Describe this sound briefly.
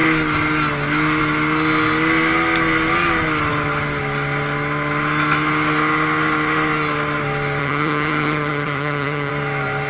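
Snowmobile engine running under way.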